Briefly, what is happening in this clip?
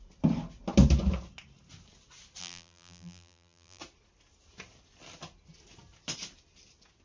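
Irregular rustling and dull thuds of paddy straw being handled and pressed into mushroom beds.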